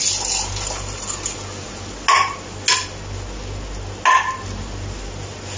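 Three sharp clinks of kitchenware, a utensil or cup knocking against crockery, each with a short ringing tail, over a faint low steady hum.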